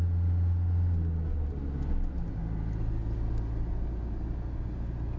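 Delivery van driving, heard from inside the cab: a steady low engine hum over tyre and road noise. The engine note changes about a second in.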